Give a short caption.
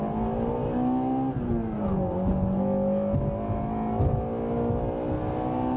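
A car engine accelerating hard.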